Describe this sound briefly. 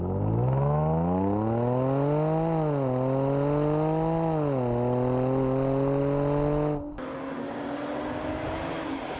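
Range Rover Velar P380's supercharged 3.0-litre V6 through a QuickSilver sports exhaust, accelerating hard with the pitch climbing and dropping at two quick upshifts.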